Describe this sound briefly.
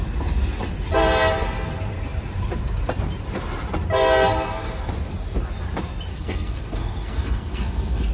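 Freight train of tank cars and covered hoppers rolling past with a steady low rumble and wheel clatter.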